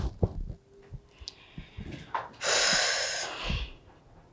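A loud, breathy rush of air about two and a half seconds in, lasting almost a second, like a heavy sigh or exhale, with a few faint clicks before it.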